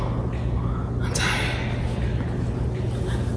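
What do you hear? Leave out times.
A woman breathing hard from exertion while lifting dumbbells.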